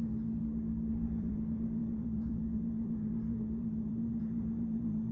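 Steady low electrical or motor hum with faint soft ticks about once a second.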